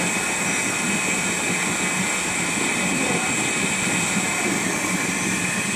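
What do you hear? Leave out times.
Servo-driven film slitting and rewinding machine running at speed, a steady whine over a hiss from the rollers and travelling film web.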